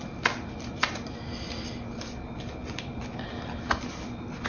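Paper banknotes rustling faintly as a handful of bills is handled and slipped into a paper envelope, with a few brief crisp flicks of paper.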